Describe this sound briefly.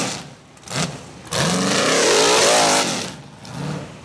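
Rock bouncer buggy's engine revving hard under load on a steep hill climb. Its pitch rises and falls over and over, with several sudden throttle lifts where the sound drops out.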